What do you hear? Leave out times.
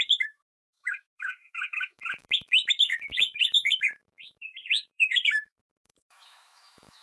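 Wild birds chirping and singing: quick twittering phrases.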